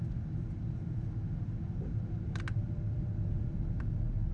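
Steady low rumble of a Boeing 777-200's engines and airflow heard inside the passenger cabin, with a brief double click a little past halfway and another click near the end.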